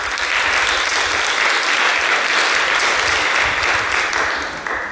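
Audience applauding at the end of a poem reading: a dense patter of many hands clapping that fades away near the end.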